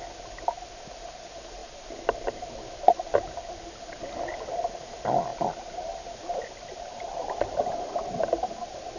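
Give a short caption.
Muffled gurgling and rushing of a fast river current heard underwater, through a submerged action camera's waterproof housing, with scattered knocks and clicks.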